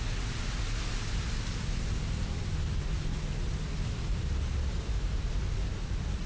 Badesee Madlow, Cottbus - wind in bush
pond in the park, no poeple around, wind in a hazelnut bush
(Sony PCM D50, Primo EM172)